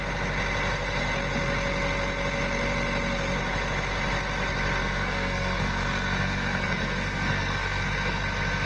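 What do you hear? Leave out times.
Case 4-390 four-cylinder diesel engine of a 1988 Case 1845C skid steer running steadily.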